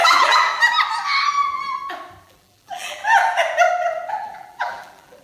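Women laughing hard in high-pitched bursts, with a brief break a little before halfway before the laughter picks up again.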